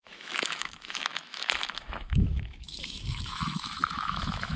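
Plastic wrapper crinkling and crackling in a hand, with a low rumble coming in about halfway through.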